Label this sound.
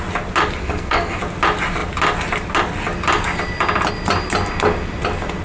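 spatula stirring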